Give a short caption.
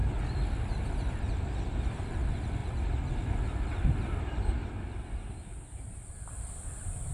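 Goods train rolling away on the track.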